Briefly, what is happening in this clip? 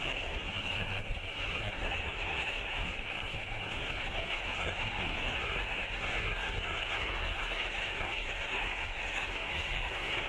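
A Siemens Taurus electric locomotive sounds its chord horn in long blasts.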